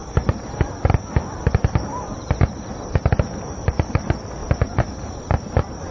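Aerial firework shells bursting in a rapid barrage (a star mine), sharp bangs coming several a second at uneven spacing.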